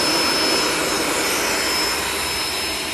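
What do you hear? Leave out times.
Upright vacuum cleaner's motor spinning down with a falling whine.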